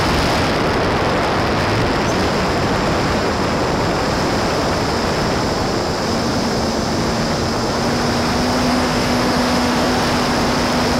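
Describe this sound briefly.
Loud wind rush over the onboard camera of a J-Power Sky Surfer electric RC glider in flight.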